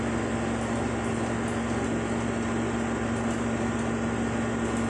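Steady mechanical hum of a running appliance, with a constant low tone over an even hiss.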